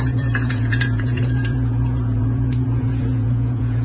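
Cold milk poured over ice cubes in a glass mug, with small clicks and ticks of the ice in the first second or so, then a few sparse ticks, over a steady low electrical hum.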